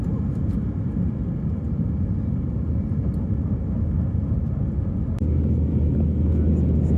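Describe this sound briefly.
Airliner cabin noise during takeoff and climb: a loud, steady low rumble of jet engines and airflow, heard from a window seat over the wing.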